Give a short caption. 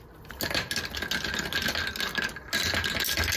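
Crinkling and handling clicks from cling film around a sandwich.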